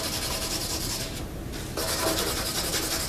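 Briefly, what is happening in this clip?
Pencil lead scribbling rapidly back and forth across the back of a sheet of printer paper, coating it with graphite for a transfer.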